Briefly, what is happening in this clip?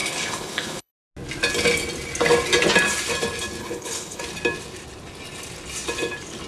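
Dried red chillies and curry leaves sizzling in hot oil, stirred with a metal slotted spoon that scrapes and clicks against the pan.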